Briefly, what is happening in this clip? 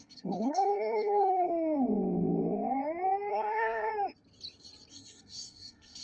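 Cat caterwauling: a run of long, wavering yowls that rise and fall in pitch, about six of them.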